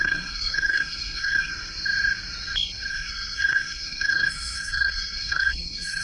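Night insect chorus: crickets chirping in an even rhythm, a little under two chirps a second, over a steady high trill, cutting off suddenly near the end.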